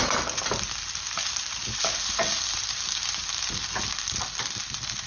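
Cooked egg fried rice sizzling in a nonstick pan while a wooden spatula stirs and scrapes through it, with sharp clacks of the spatula against the pan, loudest just after the start.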